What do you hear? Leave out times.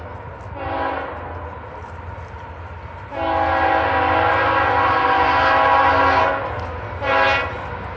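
Diesel locomotive air horn on CSX CW44AC #428 blowing a series of long and short blasts as the train approaches, the chord dropping in pitch as the locomotive passes.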